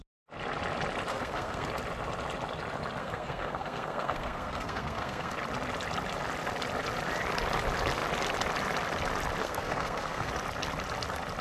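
Pot of curry goat boiling hard, a steady bubbling hiss with small crackles, starting about half a second in.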